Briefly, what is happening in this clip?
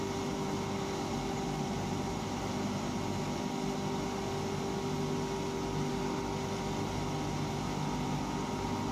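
Paper tube sanding and waxing machine running steadily, its electric motors and dust-collector blowers making a dense, continuous machine noise with a few held humming tones.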